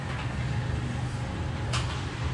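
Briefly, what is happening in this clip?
A steady low hum.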